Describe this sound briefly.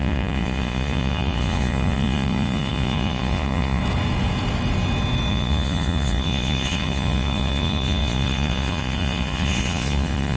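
Brushless motor and gear drivetrain of an RC rock crawler whining at low throttle as it creeps and turns, rising slightly in places, over a steady low rumble.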